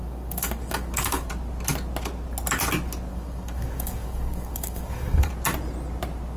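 Computer keyboard keys tapped in short, irregular clusters, the loudest cluster about two and a half seconds in, as shortcuts are entered.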